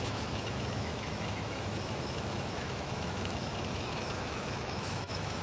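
Steady outdoor background noise with a low hum, and faint short high chirps repeating throughout.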